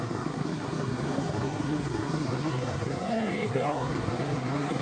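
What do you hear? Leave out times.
Motorbike engine and road noise from riding in city scooter traffic: a steady drone.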